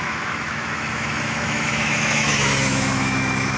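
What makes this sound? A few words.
highway traffic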